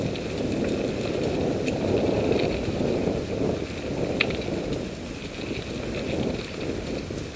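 Mountain bike rolling along a dirt singletrack: steady tyre noise over the packed dirt and leaf litter with bike rattle, and one sharp click about four seconds in.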